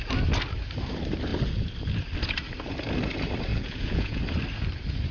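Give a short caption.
Mountain bike riding down a leaf-covered dirt trail, heard from a camera on the bike: a steady rush of wind on the microphone over tyre noise.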